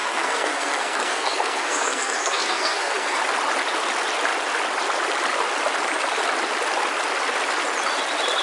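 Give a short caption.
Shallow rocky stream babbling steadily over stones, with a few brief high chirps now and then.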